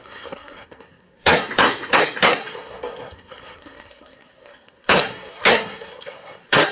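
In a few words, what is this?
pistol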